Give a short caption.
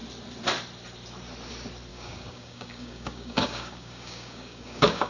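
Kitchen knife chopping an onion on a plastic cutting board: sharp, uneven taps of the blade against the board in quick runs.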